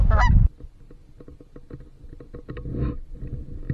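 Canada geese honking. First one loud honk over a low rumble of wind on the microphone; after the rumble stops, a flock honks at a distance in short, scattered calls.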